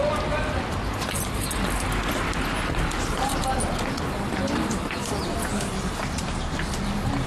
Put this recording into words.
ambience recording by NUST communication students, ZOOM H2n